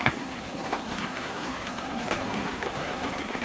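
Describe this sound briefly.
Bicycle tyres rolling over a crunchy forest track.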